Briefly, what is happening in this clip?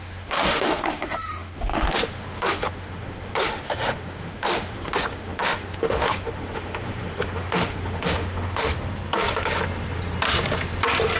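Machete chopping into a green bamboo pole.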